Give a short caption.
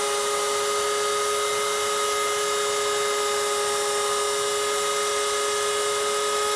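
CNC router spindle running at steady speed while its V-bit carves lettering into a wooden board: a steady whine made of several high tones over a hiss.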